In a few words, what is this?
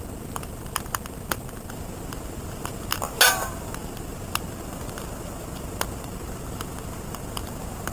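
air rifle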